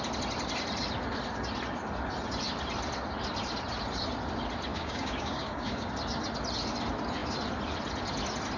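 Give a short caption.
Sparrows chirping faintly here and there over a steady outdoor background hiss.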